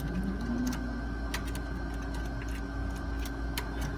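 Light, irregular clicks and taps of a small USB wireless keyboard adapter being handled and plugged into a desktop computer, over a steady electrical hum.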